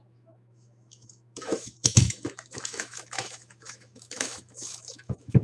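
Plastic shrink wrap being torn and crinkled off a metal trading-card tin, starting about one and a half seconds in, followed by two dull knocks near the end.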